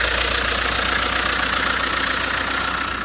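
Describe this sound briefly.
Mitsubishi Canter's 4D30 four-cylinder diesel engine idling steadily.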